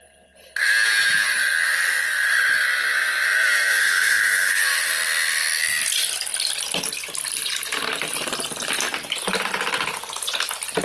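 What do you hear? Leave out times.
Small DC motor spinning a plastic propeller in a tub of water, churning and splashing it as a toy boat runs.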